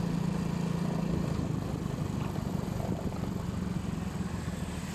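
A small engine running. Its steady low hum turns into an uneven rumble about one and a half seconds in.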